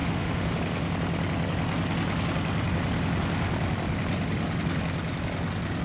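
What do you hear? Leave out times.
Piston engine of a vintage high-wing taildragger light aircraft, Lycoming-badged, idling on the ground with the propeller turning: a steady low drone that holds the same speed throughout.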